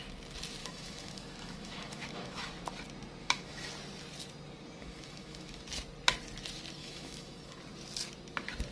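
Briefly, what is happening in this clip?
White plastic rice paddle stirring and scraping a damp, crumbly graham cracker and condensed milk mixture in a glass bowl, with scattered light taps and knocks against the glass.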